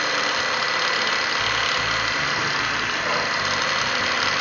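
Small benchtop drill press running steadily, its fine bit boring holes into a thin wooden dowel rod. A steady motor sound with a high whine, and a low rumble that swells twice as the bit bites into the wood.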